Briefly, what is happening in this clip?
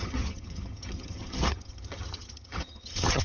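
Loose metal jangling and clinking in several bursts, with sharp clicks and knocks between them.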